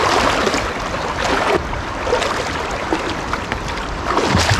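River water flowing steadily, with a louder patch near the end.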